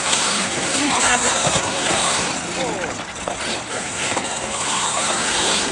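Radio-controlled monster trucks racing flat out on pavement right after the launch, their motors and tyres making a steady noise, with voices in the background.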